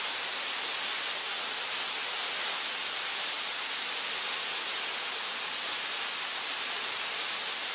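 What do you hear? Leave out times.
A narrow mountain waterfall splashing down a rock face into a pool. The falling water makes a steady, even hiss that is mostly high-pitched, with little low rumble.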